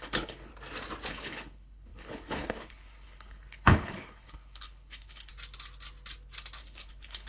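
Rummaging in a bag of small parts: rustling and light rattling, a sharp knock about three and a half seconds in, then a quick run of light clicks and taps.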